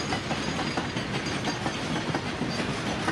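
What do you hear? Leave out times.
A goods train hauled by several ALCO diesel locomotives passes close by, its wagons' wheels clattering over the rail joints.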